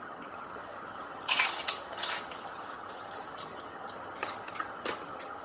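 Crisp bite into a pan-fried flat dumpling (napjak mandu) about one and a half seconds in, followed by several softer crunches as it is chewed.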